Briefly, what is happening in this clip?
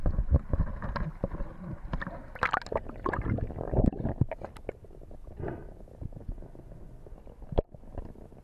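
Underwater sound picked up through an action camera's waterproof housing: muffled sloshing and gurgling water.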